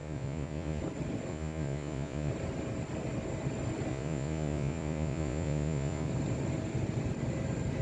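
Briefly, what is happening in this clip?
Steady low diesel engine drone of a vessel underway, with a few faint constant hums above it.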